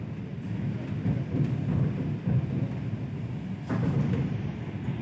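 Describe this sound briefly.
ED4M electric train running, heard from inside the passenger car.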